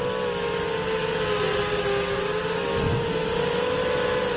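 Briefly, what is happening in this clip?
FPV quadcopter's electric motors and propellers whining, heard from its onboard camera, the pitch rising and falling with the throttle.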